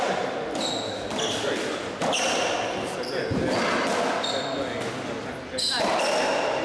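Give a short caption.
Racketball rally: the ball struck by rackets and smacking off the court walls in quick irregular hits, with short high squeaks from shoes on the wooden floor.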